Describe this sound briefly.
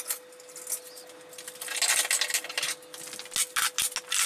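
Steel bar clamps and F-clamps being handled, slid and tightened on a glued-up panel of oak boards. Irregular metallic clinks and rattles mix with knocks of clamp jaws against the wood.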